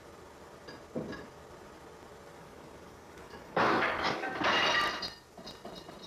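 Dishes clattering and clinking on a kitchen countertop as a dog standing on the counter knocks into a stack of plates. The loud clatter comes about four seconds in and lasts about a second and a half, after a soft knock about a second in, over a steady hiss from the home-video recording.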